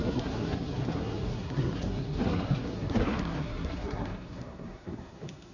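Deep, thunder-like rumble with a rushing hiss, swelling twice in the middle and then fading away over the last two seconds.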